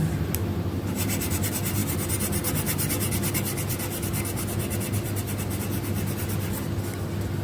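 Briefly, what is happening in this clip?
Wooden colored pencil scratching on paper in quick, even back-and-forth shading strokes.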